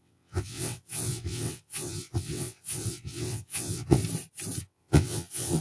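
Hand ink roller (brayer) rolling oil paint out on the inking surface, spreading it thin: a noisy hiss in quick back-and-forth strokes, about two or three a second, with short breaks just after the start and about four and a half seconds in.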